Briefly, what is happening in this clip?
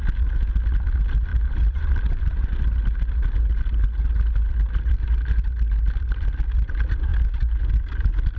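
Loud, steady low rumble of a 29er mountain bike rolling downhill over snow, picked up through a direct-mounted action camera: tyres crunching snow and suspension movement carried into the mount.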